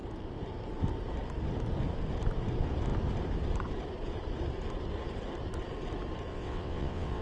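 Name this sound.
e-bike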